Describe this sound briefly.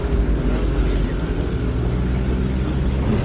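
Car engine and tyre noise heard from inside a slowly moving car: a steady low hum.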